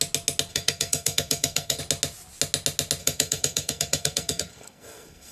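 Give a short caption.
A steel graver cutting into a brass plate held in an engraver's ball vise.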